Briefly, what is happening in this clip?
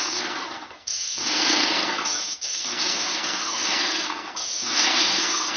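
Airless paint sprayer gun hissing steadily as it sprays paint onto wooden siding.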